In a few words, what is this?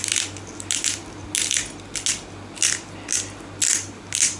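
salt grinder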